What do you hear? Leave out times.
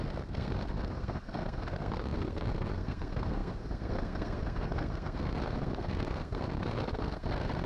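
Heavy wind noise buffeting the microphone of a camera riding on a Yamaha XT225 motorcycle at highway speed, with the bike's engine and road noise running underneath.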